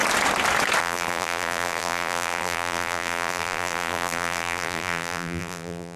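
Concert-hall audience applauding, the clapping thinning and dying away about four and a half seconds in.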